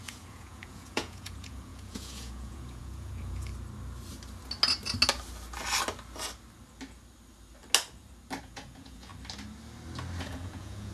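Alligator-clip test leads clicking and clinking against a plastic washing machine drain pump as they are clipped onto its terminals: a scattering of sharp handling clicks over a steady low hum.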